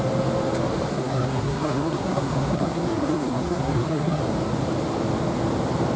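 An engine running steadily: a low, even drone with a few held tones over a rumble.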